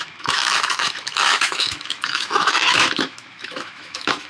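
Cardboard and plastic webcam packaging rustling and crinkling as it is pulled apart and handled, with a few sharp clicks and knocks; the loudest crackle comes about three seconds in.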